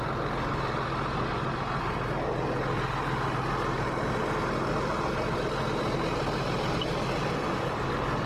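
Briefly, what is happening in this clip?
John Deere 7810 tractor's diesel engine running steadily.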